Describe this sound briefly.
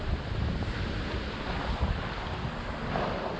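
Water rushing and splashing along a wooden sailboat's hull as it sails through choppy seas, with strong wind buffeting the microphone.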